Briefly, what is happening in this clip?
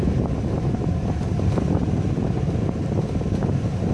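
Airflow rushing over a glider's canopy, heard from inside the cockpit on the landing approach.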